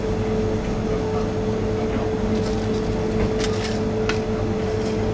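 Steady machine hum with a constant tone over a low rumble, with a few light metallic clicks of aluminium tart tins being handled near the middle.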